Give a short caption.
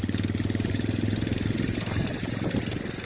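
Motorcycle engine running steadily while the bike is ridden.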